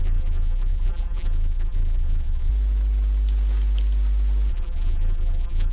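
Steady low electrical mains hum with its overtones, the recording's background hum. A few faint ticks about three to four seconds in.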